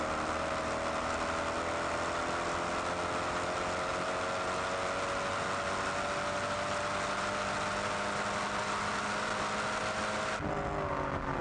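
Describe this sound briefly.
A C5 Corvette Z06's LS6 V8 heard from inside the cabin, running hard at speed on track.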